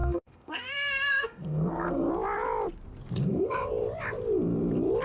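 A tabby cat yowling over food. It gives a short high meow about half a second in, then several long wavering calls that rise and fall in pitch.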